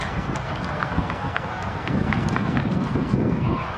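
A roundnet rally: short sharp slaps of hands striking the ball and the ball hitting the net, a few in quick succession, over wind buffeting the microphone and background voices.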